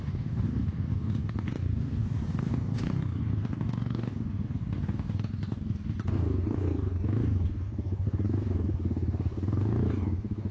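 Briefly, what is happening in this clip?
Enduro dirt bike engine running and revving up and down, with clattering knocks scattered through.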